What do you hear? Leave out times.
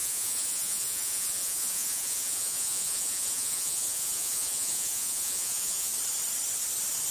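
Simulated metallographic polisher: a specimen being ground on the spinning fine polishing wheel, heard as a steady high hiss.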